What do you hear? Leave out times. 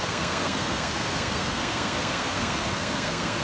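Waterfall and whitewater rapids pouring over boulders.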